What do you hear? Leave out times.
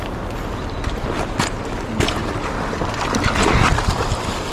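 Steady rush of river water with wind rumbling on the microphone, broken by a few brief knocks.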